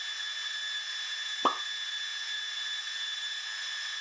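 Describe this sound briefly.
Electric drill in a drill-press stand running at a steady high whine while a small twist bit bores into an aluminium block.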